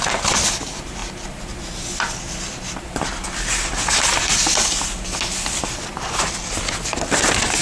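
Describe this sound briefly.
Folded paper instruction leaflet rustling and crinkling in irregular bursts as it is handled and turned over, with scattered light clicks.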